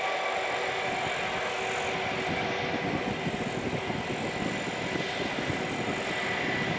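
Ilyushin Il-96 airliner's four turbofan engines running as it rolls along the runway: a steady rumble with a high whine held on several steady tones, growing slightly louder and rougher about two and a half seconds in.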